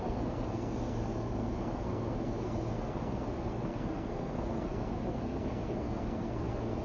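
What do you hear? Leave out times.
Steady rumble and hum of a Kintetsu electric train.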